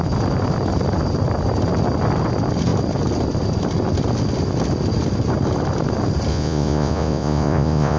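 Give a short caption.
Steady wind noise on the microphone and road noise from a moving vehicle, with a thin, steady high tone above it.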